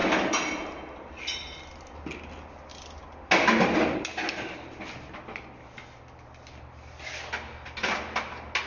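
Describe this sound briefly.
Torque wrench ratcheting in short runs of quick metallic clicks as the metal fitting on a high-voltage cable termination's insulator is tightened.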